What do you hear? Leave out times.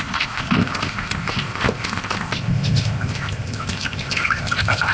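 Kitchen cooking sounds: liquid poured into a saucepan, with scattered clinks and knocks of pots and utensils.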